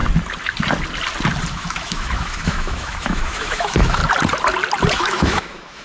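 Footsteps crunching and rustling through dry fallen leaves, with a shallow rocky stream running. About five and a half seconds in, the crunching stops and only the stream's trickle is left, quieter.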